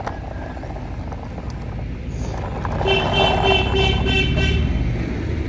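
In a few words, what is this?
horn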